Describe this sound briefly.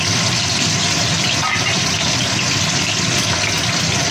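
Boiled quail eggs frying in shallow oil in a wok: a steady sizzle with scattered pops and spatters, over the even hum of a kitchen smoke extractor fan.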